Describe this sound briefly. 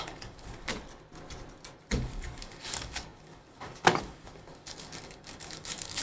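A shrink-wrapped Bowman's Best trading-card box being opened by hand: plastic wrap crinkling and tearing, with the cardboard box and cards rustling in irregular crackles.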